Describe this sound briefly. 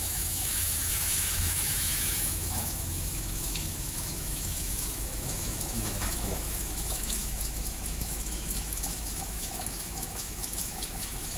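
Water running steadily from a salon shampoo-basin hand sprayer onto wet hair and into the basin, a continuous hiss, as freshly dyed black hair is rinsed.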